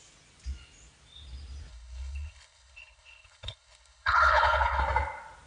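Wild turkey gobbler gobbling once, a loud rolling call lasting about a second, a little past the middle. Quieter low rumbles come before and after it.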